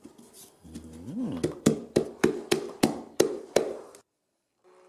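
Sharp knocks, about eight of them at roughly three a second, as a wooden disc fitted with a steel plate is knocked into the end of a thick-walled steel pipe. They cut off suddenly near the end.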